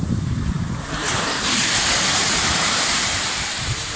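Small North Sea waves breaking and washing up a sandy shore, a hiss that swells about one and a half seconds in and slowly fades, with wind rumbling on the microphone.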